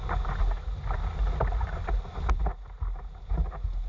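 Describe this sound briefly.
Wind buffeting the microphone over rushing whitewater and splashing spray as an outrigger canoe surfs a small breaking wave, with paddle strokes splashing.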